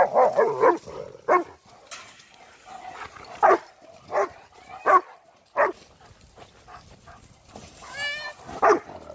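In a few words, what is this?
dog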